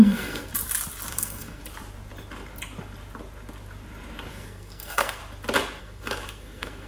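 Someone eating crispy air-fried chicken wings. A short "mm" hum comes just after the start, then a crunchy bite and chewing for about a second. Near the end there are a few short smacking sounds from lips and fingers at the mouth.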